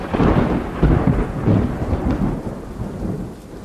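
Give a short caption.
Thunderstorm: steady rain with two long rolls of thunder.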